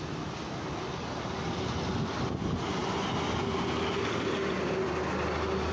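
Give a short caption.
Strong wind blowing hard on the microphone, a continuous rushing noise with a deep rumble.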